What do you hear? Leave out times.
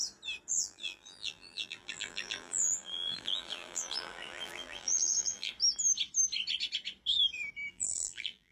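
Hill blue flycatcher (tledekan gunung) singing continuously: a varied run of quick, high whistled phrases and rapid trills with short pauses between them.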